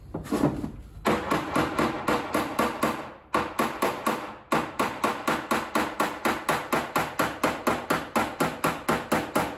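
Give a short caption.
Small body hammer striking the steel rear fender lip of a Mazda RX-7 FC from inside the wheel arch, working the folded-in lip back out to its original shape.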